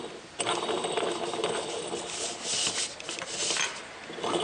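Hands handling and fitting small metal engine parts, an aluminium upright and a flywheel, on a paper-covered workbench: continuous rubbing and scraping, with a sharp click about four seconds in.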